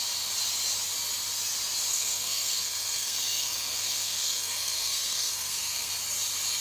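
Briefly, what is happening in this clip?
TIG (argon) welding arc running a hot pass on a steel pipe: a steady hiss with a constant low hum underneath.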